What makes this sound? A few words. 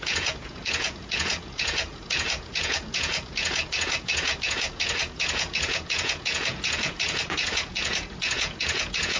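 sewing machine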